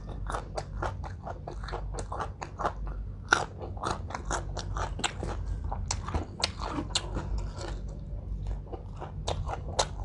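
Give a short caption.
A person biting and chewing crunchy food, with many sharp crunches coming thick and fast throughout.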